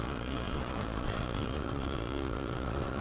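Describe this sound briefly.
Steady engine and road noise from a moving vehicle, with wind buffeting the microphone.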